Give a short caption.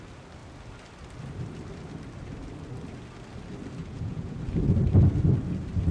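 Steady rain falling.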